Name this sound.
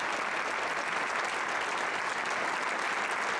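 applause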